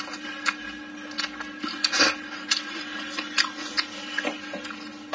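Close-up mouth sounds of eating braised pork trotter: irregular wet chewing clicks and lip smacks, with a louder one about two seconds in, over a steady low hum.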